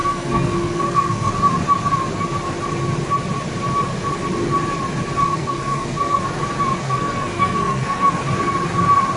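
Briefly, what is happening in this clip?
Label printing presses and their unwinders and rewinders running: a steady mechanical din with a constant high whine.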